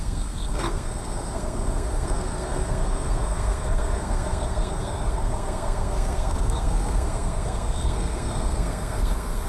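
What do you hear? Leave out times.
CSX freight train rolling past a grade crossing: a steady low rumble of wheels on rail. Crickets trill steadily in the background.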